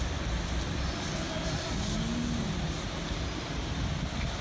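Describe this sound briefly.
Steady city traffic noise: a continuous low rumble of road vehicles.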